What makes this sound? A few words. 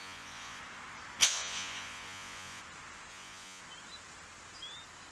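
gunshot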